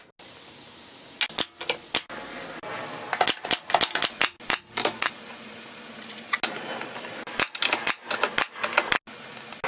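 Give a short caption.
Bostitch pneumatic nailer firing into thin plywood drawer parts.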